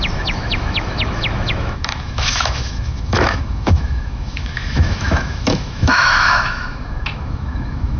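A quick run of faint high chirps, then soft knocks, rustling and two sharp thuds as a woman in bed sets down her book and shifts, followed by one long breathy sigh as she lies back.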